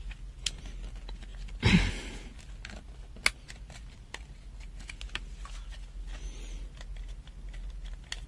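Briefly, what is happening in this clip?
Plastic case of an Aneng ST211 clamp meter being handled and opened with tools.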